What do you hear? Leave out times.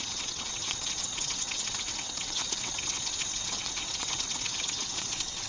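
Thick beef stew simmering in a small cast-iron cocotte: a steady hiss dotted with many small irregular pops.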